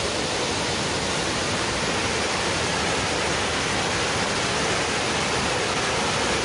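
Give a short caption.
Small waterfall cascading over several rock ledges: a steady rush of falling water.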